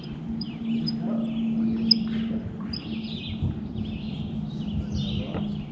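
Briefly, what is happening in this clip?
Birds chirping over a steady low hum.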